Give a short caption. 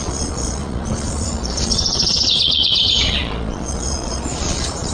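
Birds calling over a steady background of high insect and bird chirping.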